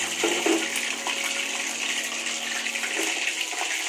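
Steady sizzling hiss of chicken frying in hot oil in a pan, alongside a pot of coconut-milk stew at a boil.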